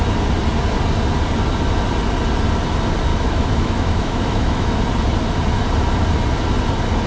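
Diesel engine of a triple road-train prime mover idling, a steady low rumble with a hiss over it, heard from inside the cab; the note changes slightly near the end.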